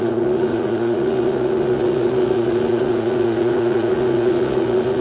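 Benchtop drill press motor running at a steady speed with a steady two-note hum while its bit drills into a soft alloy mower deck spindle housing, the hole for a grease fitting.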